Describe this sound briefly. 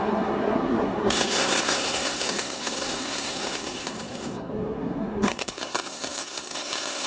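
Wire-feed welder tack-welding a steel gas-tank bracket.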